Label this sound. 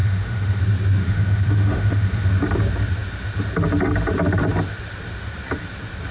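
wind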